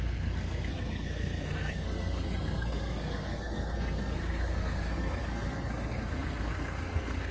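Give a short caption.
Fishing launch's engine running steadily, a constant deep hum.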